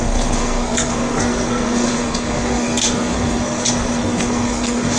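Scattered light clicks and taps of chopsticks against dishes during eating, irregular, roughly one a second, the sharpest about three seconds in, over a steady low hum.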